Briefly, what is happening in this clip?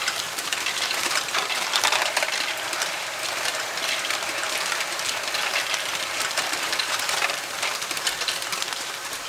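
Lego Great Ball Contraption modules running: many small plastic Lego balls clattering and rattling through plastic lifters, tracks and paddle wheels, with the Lego motors and gearing running under it in a steady whine.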